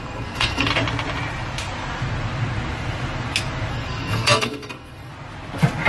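Ceramic bowls and metal kitchen tongs knocking and clinking on a countertop as food is plated, in a few separate knocks with the loudest a little past the middle. A low steady hum underneath stops soon after that knock.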